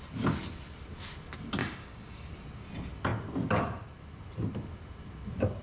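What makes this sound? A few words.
car axle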